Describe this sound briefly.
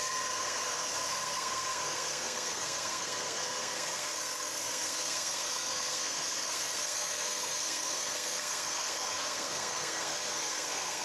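Small portable electric pressure washer's plunger pump running steadily, a constant motor hum under the hiss of its high-pressure water jet.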